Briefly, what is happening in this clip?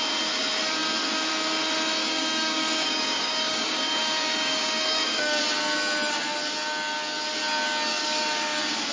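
Electric mixer grinder running with its steel jar grinding mahua, cashews, almonds and sesame with ghee.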